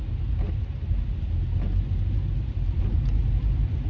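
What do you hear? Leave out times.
Inside a car driving on a wet highway in heavy rain: a steady low rumble of tyres on the wet road, with scattered light taps of raindrops hitting the windshield.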